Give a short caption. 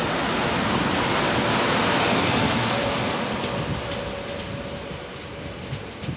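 Loud rumbling rush of a freight train of open hopper wagons passing close alongside on the adjacent track, heard from the open doorway of a moving passenger train, with steel wheels clattering over the rails.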